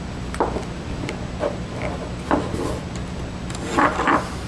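Small clear plastic sampler parts and their seals being handled and set down on a wooden tabletop: scattered light clicks and knocks, with the loudest cluster about four seconds in.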